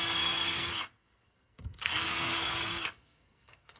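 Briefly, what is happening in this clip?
Cordless drill spinning a bit against a drilled hole in a metal speaker housing to cut off the burr: a steady motor whine with a scraping cutting hiss. It runs in two goes.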